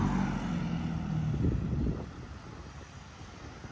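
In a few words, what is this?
motor vehicle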